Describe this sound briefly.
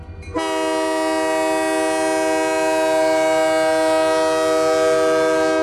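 Diesel locomotive's multi-chime air horn sounding for a grade crossing.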